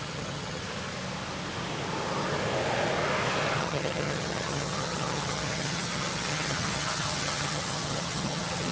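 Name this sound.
jet aircraft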